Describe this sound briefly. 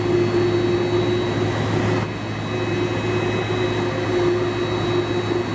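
Jet airliner engines running, a steady hum with thin high whines that slowly rise in pitch.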